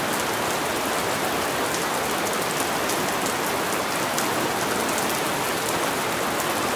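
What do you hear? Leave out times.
Steady rain on a window, an even hiss of rainfall with many fine drop ticks scattered through it.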